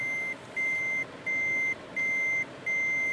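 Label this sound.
reversing beeper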